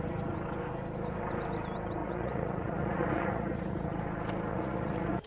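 Helicopter running with a steady engine drone and fast rotor chop, cutting off suddenly near the end.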